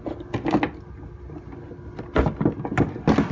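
Handling knocks and clatters as an electric longboard's wooden deck is moved and turned over: a few knocks early and a louder cluster of knocks in the second half.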